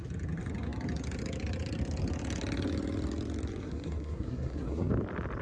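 Dodge Challenger Scat Pack's 6.4-litre HEMI V8 running with a steady deep exhaust rumble. It swells briefly louder about four and a half seconds in.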